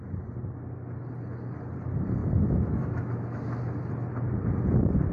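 A steady low hum with a rumbling background noise that swells from about one and a half seconds in, with faint scratching of a marker writing on a whiteboard.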